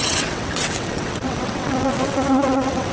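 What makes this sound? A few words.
insect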